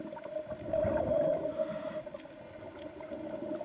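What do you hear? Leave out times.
Underwater sound of scuba breathing.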